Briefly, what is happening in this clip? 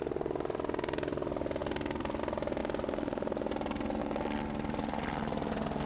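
Airbus AS350B3 Ecureuil helicopter, powered by a single Turbomeca Arriel 2B turboshaft, flying low overhead with a bambi bucket slung beneath; its rotor and turbine run continuously.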